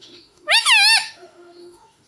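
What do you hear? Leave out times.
Indian ringneck parakeet making soft chattering and mumbling sounds.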